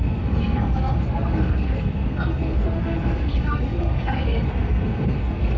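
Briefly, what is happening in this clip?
Keihan Railway limited express train running at speed, a steady low rumble of wheels on rails heard from inside the passenger car. Faint voices run underneath.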